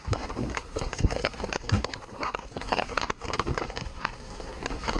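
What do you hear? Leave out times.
Mountain bike running fast down a rough dirt trail: a continuous, irregular clatter of tyres over dirt and stones and the bike's parts rattling, full of sharp knocks, over a low rumble of wind on the camera microphone.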